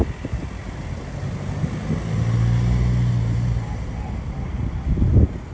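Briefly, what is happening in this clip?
Wind buffeting a phone microphone over the steady noise of street traffic.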